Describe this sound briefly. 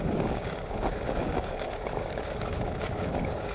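Riding a bicycle, heard from a handlebar-mounted camera: tyres rolling on a rough lane and wind buffeting the microphone, with a few short rattling clicks from the bike.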